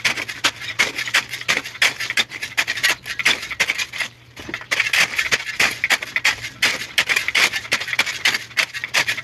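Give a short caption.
Steel shovel blade scraping and digging through dry dirt and gravel in quick, repeated gritty strokes.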